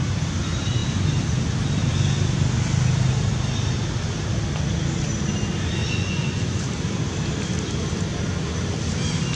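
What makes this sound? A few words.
ambient noise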